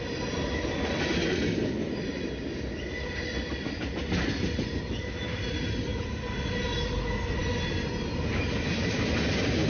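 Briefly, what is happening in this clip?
Cars of a CSX manifest freight train rolling past on the rails, wheels clicking over the track and a steady wheel squeal running under the rumble, the noise swelling and easing as the cars go by.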